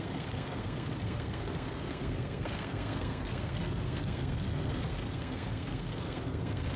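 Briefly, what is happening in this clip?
Heavy rain falling on a moving car's roof and windshield, heard from inside the cabin, over the steady low rumble of the car driving on a wet road.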